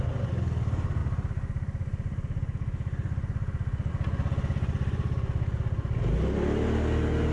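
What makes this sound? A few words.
motorcycle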